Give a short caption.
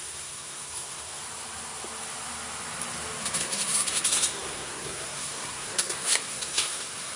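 Hot oil sizzling in a large wok over a fire.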